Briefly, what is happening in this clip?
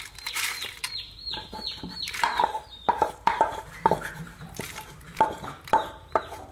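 Wooden spatula knocking and scraping against a non-stick pan while stirring frying shallots and coriander seeds.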